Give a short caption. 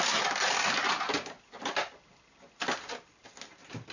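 Plastic RC truck body shell being pressed down and fitted onto the chassis.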